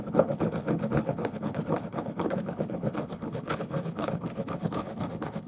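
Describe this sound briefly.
Metal putty knife scraping glued-down roadway material off a model railroad layout in rapid, rasping strokes, the glue softened with water and alcohol.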